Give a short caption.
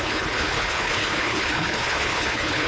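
Band sawmill running, its blade cutting lengthwise through a teak slab: a steady mechanical noise over a low hum.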